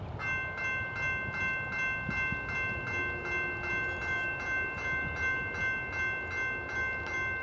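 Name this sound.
crossing bell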